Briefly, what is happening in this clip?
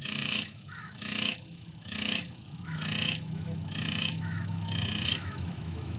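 Common rail injector being tested after a control-valve replacement.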